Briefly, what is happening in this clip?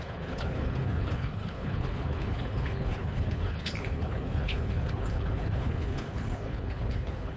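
Steady low rumble of air and handling noise on a camera microphone that is moved about close to the body, with scattered light clicks and small knocks.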